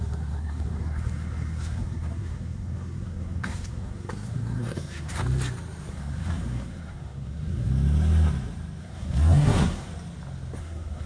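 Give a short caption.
Jeep Wrangler JKU engine running low and steady as it crawls over rock ledges, revving up and back down several times.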